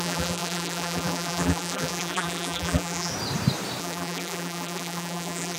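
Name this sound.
songbird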